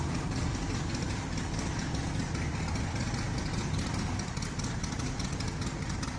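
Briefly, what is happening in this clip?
V8 engine of a Superformance MKIII Cobra 427 SC replica idling steadily through its side-exit exhaust pipes, a deep, even burble.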